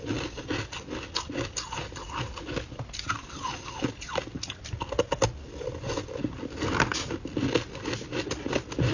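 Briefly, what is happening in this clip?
Close-up ice eating: a metal spoon scraping and scooping frozen ice balls coated in matcha powder in a clear box, with a steady run of crackling from the frosty ice and some crunching and mouth sounds as the ice and powder are eaten.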